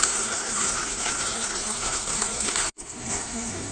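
Pancake frying in ghee in a pan: a steady sizzle with fine crackles. It breaks off for an instant about three seconds in, then carries on with a faint low hum under it.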